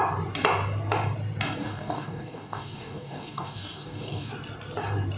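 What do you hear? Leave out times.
Paneer cubes pushed off a plate with a wooden spatula, dropping into a nonstick frying pan of melted butter.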